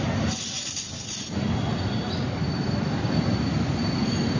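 Oxy-acetylene gas-welding torch burning with a steady roar while it welds shut a shock absorber body that has been cut open and refilled, to seal it against leaks. About half a second in there is a sharp hiss of gas lasting about a second.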